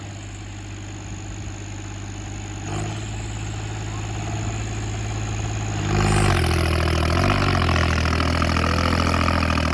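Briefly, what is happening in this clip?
John Deere 5050D diesel tractor engine labouring hard while pulling a disc harrow.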